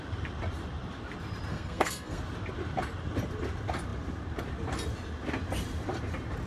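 Freight cars rolling past on the track: a steady low rumble with frequent, irregular clicks and clanks from the wheels on the rails.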